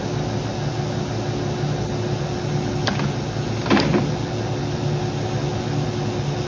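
Kearney & Trecker Milwaukee 2D vertical mill running with a steady mechanical hum while its table travels under power feed. A small click sounds near the middle, followed by a short knock.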